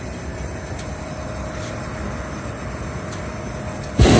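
Hot air balloon's propane burner firing: after a quiet stretch of faint air noise, it cuts in suddenly near the end with a loud, steady blast of hissing noise.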